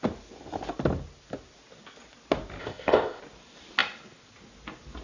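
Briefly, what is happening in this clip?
Trading cards being handled and set down on a tabletop: an irregular series of light taps and clicks.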